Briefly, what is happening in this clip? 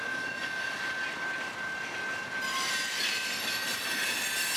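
A CN freight train's tank cars and covered hopper cars rolling past close by, with a steady rumble and rattle of wheels on rail. A steady high-pitched squeal rides over it the whole time.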